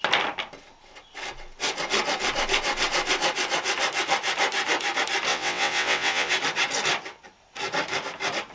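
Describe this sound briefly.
Hand saw cutting through dry split bamboo in long runs of fast strokes, broken by short pauses and shorter bursts of sawing.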